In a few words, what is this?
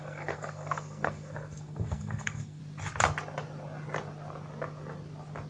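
cat toy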